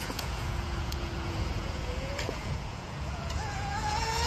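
Twin brushless motors of an RC speedboat whining: faint for the first few seconds, then a rising whine that builds over the last second and a half as the boat speeds up. Low wind rumble on the microphone runs underneath.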